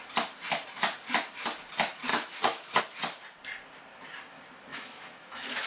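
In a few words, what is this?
dog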